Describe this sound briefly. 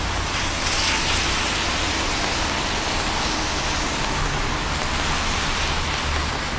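Steady rain falling on a park, with road traffic rumbling and tyres hissing on the wet road close by. A bird gives a short run of quick chirps late on.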